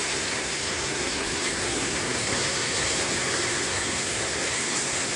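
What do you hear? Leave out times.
Wahoo medallions and onions sizzling steadily in butter and olive oil in a large steel disc pan.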